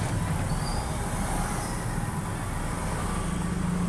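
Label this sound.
background noise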